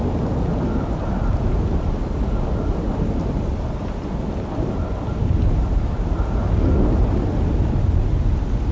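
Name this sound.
rumble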